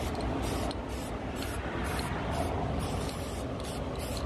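Aerosol spray-paint can hissing in short, repeated bursts as yellow paint is sprayed onto a pulley.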